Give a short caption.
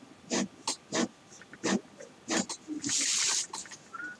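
Pen drawing quick strokes on paper: a string of faint, short scratches.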